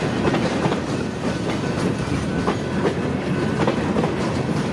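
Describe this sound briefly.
Railroad cars rolling past, their wheels clicking steadily over rail joints.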